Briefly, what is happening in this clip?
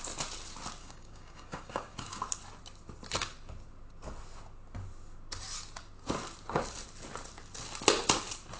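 Plastic wrapping on trading-card boxes and packs being torn and crinkled by hand, in irregular crackly spells with a few louder rips.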